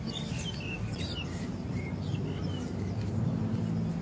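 Small birds chirping in short, scattered calls over a low steady hum.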